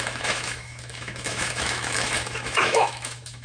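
Thin clear plastic packaging crinkling and rustling as a unicorn headband is handled and pulled out of it, with one sharper, louder sound about two and a half seconds in.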